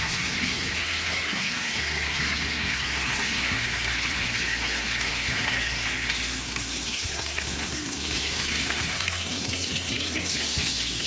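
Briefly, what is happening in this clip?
Butterflied milkfish (daing na bangus) frying in hot oil in a pan, a steady sizzle.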